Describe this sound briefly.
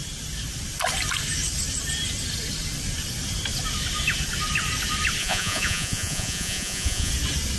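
Riverside ambience with a steady low rumble.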